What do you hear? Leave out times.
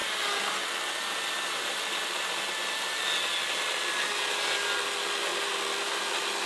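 Makita 36V cordless electric chainsaw cutting through a lodgepole pine log, its motor whine wavering in pitch as the chain bites into the wood.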